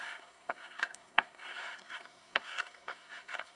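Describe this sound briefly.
A sharp belt knife shaving curls off a soft cedar stretcher board: short, uneven scraping strokes with a few sharp ticks in between.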